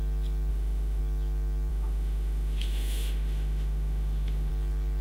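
Steady electrical mains hum on the recording, with one faint brief noise about three seconds in.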